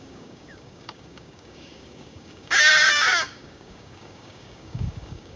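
A single harsh, rasping animal call about two and a half seconds in, lasting under a second and falling slightly in pitch.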